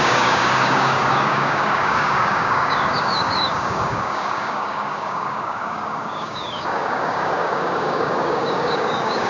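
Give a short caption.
Jet engines of a four-engine Airbus A340 airliner on final approach with its gear down.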